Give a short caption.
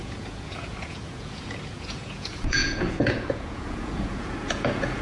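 Metal measuring spoon clinking against a glass mixing bowl and glass jar while flour is scooped.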